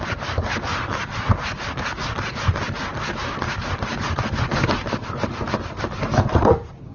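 Knife sawing back and forth through a wooden bowling pin in quick, even rasping strokes, several a second, ending with a sharp knock near the end.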